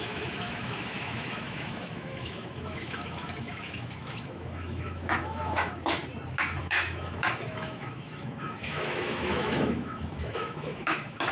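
Coconut milk pouring from a plate into a wok. A metal spatula then clinks and scrapes against the plate and the wok several times while stirring: a run of sharp clinks about five to seven seconds in, and more near the end.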